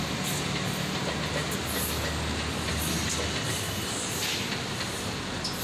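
Mumbai suburban electric local train (EMU) running along the track: a steady rumble of wheels on rail with scattered clicks, and a low hum that drops away about three and a half seconds in.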